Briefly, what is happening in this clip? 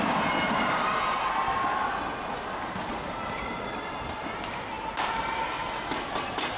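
Indoor arena crowd and voices murmuring between badminton rallies.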